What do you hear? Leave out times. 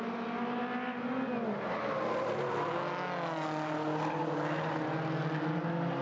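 Several small four-cylinder modified stock cars with Volkswagen Golf bodies racing on a dirt oval, their engines revving hard together.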